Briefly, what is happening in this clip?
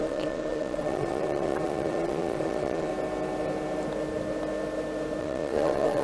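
Stepper motors of a 6040 CNC router jogging the spindle head across the bed: a steady electric whine over a constant machine hum.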